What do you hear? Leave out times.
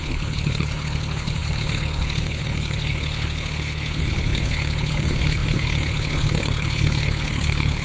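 John Deere 4WD tractor's diesel engine working under load as it drives a rotavator through deep, waterlogged mud.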